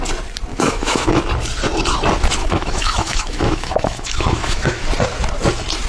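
Shaved ice being chewed and crunched in the mouth: a rapid, irregular run of sharp crackles and cracks.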